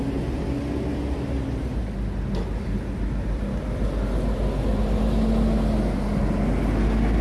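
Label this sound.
bus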